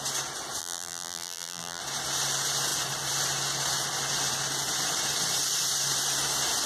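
Mondial NV-15 6P 30 cm desk fan running at top speed (setting 3): a steady motor hum under a rush of air. A plastic bag held in front of it rustles and crinkles in the draught, with a sharper crinkle about a second in and again near the end.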